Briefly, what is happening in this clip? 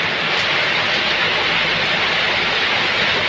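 Heavy rain pouring onto flooded ground, a dense, steady hiss.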